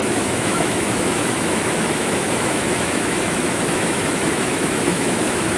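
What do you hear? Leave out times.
Swollen forest stream rushing down small rocky cascades: a steady, unbroken noise of churning white water.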